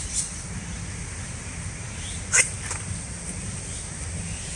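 A few short, sharp scuffs and snaps from a person moving fast through a martial-arts horse-form movement on dirt ground, the loudest about two and a half seconds in, over a steady low rumble.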